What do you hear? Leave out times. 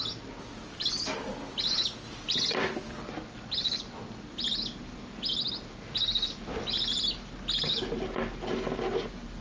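Budgerigar chick giving a long series of short, high, evenly spaced cheeps while being syringe-fed, the rhythmic food-begging call of a nestling.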